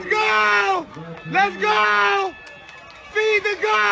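A spectator's high-pitched voice yelling three long shouts about a second apart, cheering on a ball carrier during a long run.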